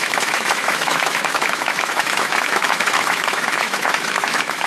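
Audience applauding, many people clapping at once in a dense, steady stream of claps.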